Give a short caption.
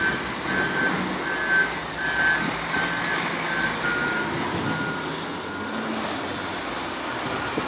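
Caterpillar wheel loaders working in the snow: diesel engines running.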